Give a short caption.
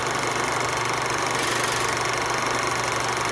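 A machine running at a steady speed: an even mechanical drone that starts abruptly and holds unchanged throughout.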